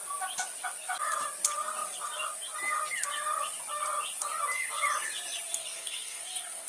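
Chickens clucking: a rapid run of short calls that dies away about five seconds in.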